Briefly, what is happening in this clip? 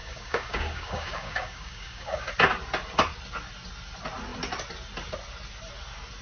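Clatter of kitchen things being handled during cleaning.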